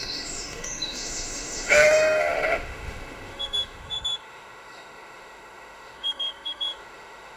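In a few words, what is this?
sheep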